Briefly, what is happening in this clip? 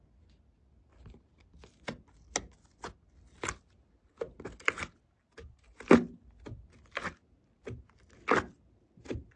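Slime and soft modelling clay being pressed, pulled and stretched by hand, giving irregular sticky crackles, pops and squelches.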